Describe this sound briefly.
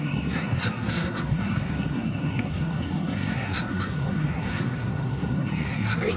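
Short bird calls repeating on and off over a steady low rumble.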